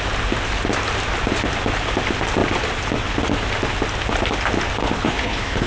berlin, sanderstraße: vor restaurant - the city, the country & me: in front of greek restaurant
under the awning of the restaurant
the city, the country & me: june 5, 2012
99 facets of rain
Berlin, Germany, June 2012